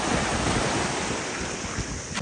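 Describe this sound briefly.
Sea waves surging and washing up the beach, with wind buffeting the microphone.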